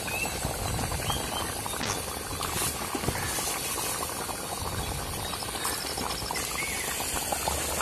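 Thick chicken gravy bubbling and simmering in an aluminium pot over a wood fire, a soft continuous crackle of popping bubbles, with a single sharp click about two seconds in.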